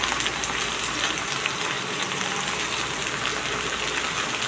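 Potatoes and eggplant frying in oil in a pan: a faint, steady sizzle with light crackling.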